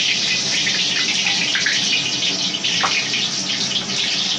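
Steady, loud hiss from a fried-rice stall's gas-fired wok station, a wok on an LPG burner.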